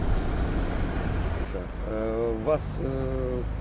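Low, steady rumble of outdoor street traffic. About halfway through, a man's voice holds two drawn-out hesitation sounds.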